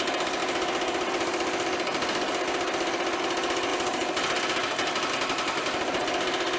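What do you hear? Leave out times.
Baileigh MH-19 power hammer running nonstop, its linear stretching dies hammering rapidly on a sheet-metal panel to stretch it into a reverse curve. A loud, fast, even rattle of blows with a steady ringing tone underneath.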